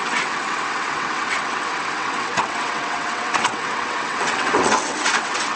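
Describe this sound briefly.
Automated side-loader garbage truck running, with a steady whine from its hydraulics while the side arm works, and scattered clunks.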